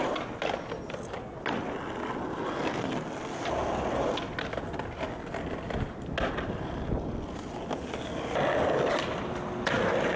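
Skateboard wheels rolling over stone paving, broken by several sharp wooden clacks of tail pops and landings. The loudest clack comes near the end.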